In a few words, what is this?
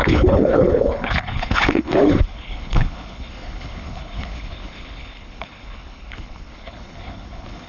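surf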